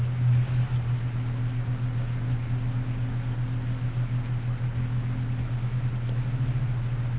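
Steady low machine hum with an even airy hiss: a gaming PC's cooling fans and liquid-cooler pumps running while a GPU benchmark loads the graphics card.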